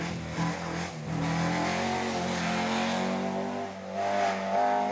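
Alfa Romeo 33 flat-four boxer engine revving hard under racing load through a corner. Its note holds, then steps to a new pitch twice, as gears change.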